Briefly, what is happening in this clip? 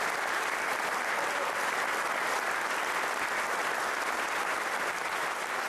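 Audience applauding steadily.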